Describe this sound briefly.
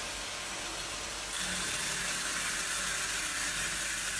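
İZTES 220 high-speed band saw cutting through a solid round metal bar: a steady low machine hum.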